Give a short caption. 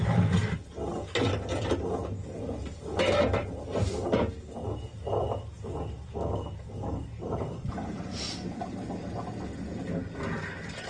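A large pot of mutton curry bubbling while it is stirred with a long ladle.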